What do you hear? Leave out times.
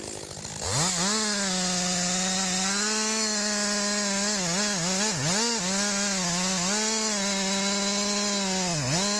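Two-stroke chainsaw revving briefly and dropping back to idle.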